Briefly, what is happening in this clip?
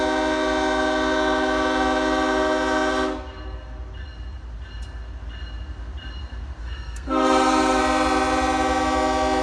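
BNSF diesel locomotive's air horn sounding the grade-crossing signal, long, long, short, long, as a double-stack intermodal freight train approaches.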